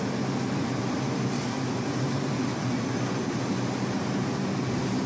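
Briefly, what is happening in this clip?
R142 subway train starting up and pulling out of the station, its cars rolling steadily past with a continuous rumble.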